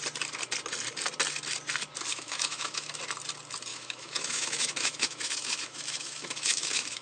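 Foil and baking paper being handled and crumpled, a rapid irregular crinkling crackle, over a low steady hum.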